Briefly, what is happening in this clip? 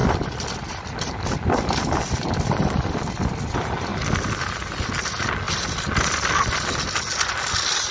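Child's small bicycle with training wheels rattling and clicking as it rolls along a tarmac path.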